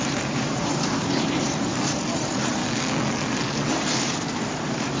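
NASCAR stock car engines running on the track, heard as a steady trackside drone from the broadcast.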